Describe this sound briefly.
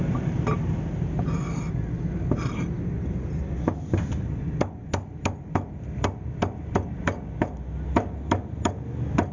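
Meat cleaver chopping chicken on a wooden log chopping block.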